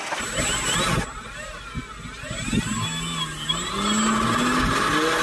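Electric motor of a radio-controlled model Cessna 152 whining as it is throttled up, its pitch rising in steps and getting louder over the last couple of seconds.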